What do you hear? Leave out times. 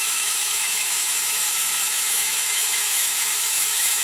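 Die grinder running steadily with a high whine over a hiss, its flame-shaped carbide burr grinding the cast-iron intake port of a small-block Chevy cylinder head; the whine wavers slightly.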